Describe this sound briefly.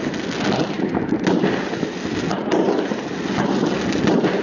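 Many fireworks going off at once: a constant mix of overlapping bursts.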